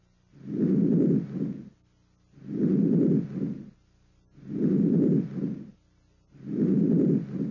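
Normal vesicular breath sounds heard on auscultation of the chest: four low-pitched breaths, about one every two seconds. Each is a longer inspiration fading into a short, quieter expiration, with a brief silence before the next.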